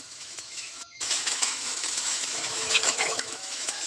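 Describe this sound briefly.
Birds calling, with a dove's low coo, over a steady high hiss.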